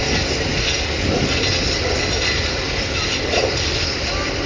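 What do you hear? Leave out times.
A long freight train of open wagons rolling past, wheels clattering on the rails.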